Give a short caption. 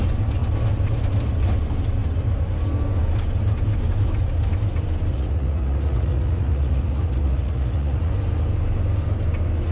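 Komatsu GD655 motor grader's diesel engine running steadily under load, a loud, even low drone heard from inside the cab while the blade grades the dirt road.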